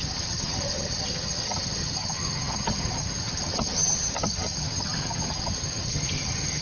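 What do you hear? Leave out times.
Steady high-pitched insect chorus, an unbroken drone on two high pitches, with a few sharp clicks and some short faint chirps scattered through it.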